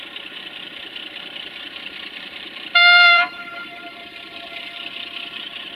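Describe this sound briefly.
Electroputere 060-DA (LDE2100) diesel locomotive's Sulzer engine running steadily as it approaches slowly.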